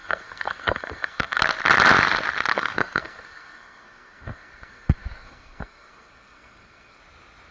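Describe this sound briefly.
Waterfall spray pelting the camera.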